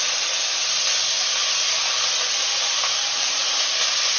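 Chopped onions sizzling in hot mustard oil in a wok as they are tipped in: a loud, steady, dense hiss.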